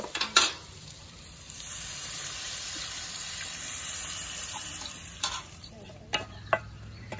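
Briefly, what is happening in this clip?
Spiced chicken feet being stirred and tossed in a large metal pot, with irregular knocks and scrapes against the metal.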